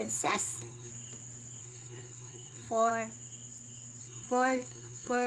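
Steady high-pitched insect trill running without pause, over a low steady hum. All sound cuts out suddenly near the end.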